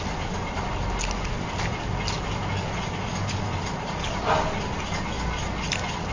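Someone eating noodles, with soft chewing and small clicks over a steady low hum. A short squeak about four and a half seconds in.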